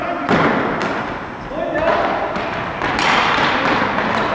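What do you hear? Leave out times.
Ball hockey play on a gym floor: sticks striking the ball and clacking on the hard floor, sharp knocks that echo in the large hall, a few in quick succession.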